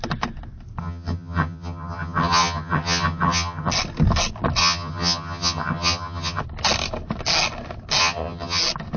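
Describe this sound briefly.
Hand ratchet clicking as a bolt is backed out, in repeated back-and-forth strokes.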